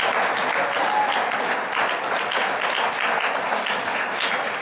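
Church congregation applauding: many scattered hand claps over a steady patter, slowly dying down.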